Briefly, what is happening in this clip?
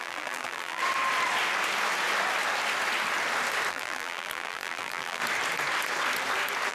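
Audience applauding steadily.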